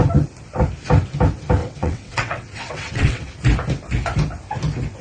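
Whiteboard being wiped clean by hand, a quick run of faint rubbing strokes, about three a second.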